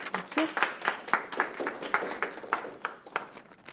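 A small audience clapping after a talk, a handful of people giving a short round of applause that thins out and fades near the end.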